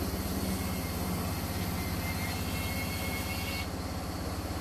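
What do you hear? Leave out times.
Belt-driven sawmill band saw running steadily as its blade rips lengthwise through a long mahogany log. The hiss of the cut shifts in tone a few times along the way.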